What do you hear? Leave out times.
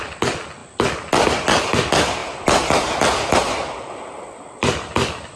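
Legend Fireworks 'Open Fire' one-minute fireworks cake firing.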